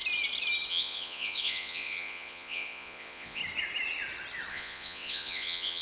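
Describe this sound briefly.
A chorus of many songbirds singing and chirping over one another.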